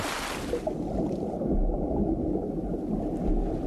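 A rushing splash, then the muffled, low churning and gurgling of moving seawater heard from underwater.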